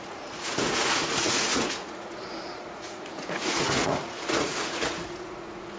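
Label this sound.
cat tunnel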